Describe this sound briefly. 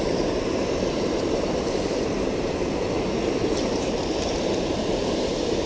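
Steady low rushing of flowing river water, even in level throughout.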